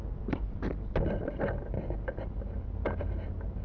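Irregular sharp knocks and clicks close to a small quadcopter's onboard camera microphone, over a steady low rumble, as the upturned quadcopter is reached for by hand; the loudest knock comes about a second in.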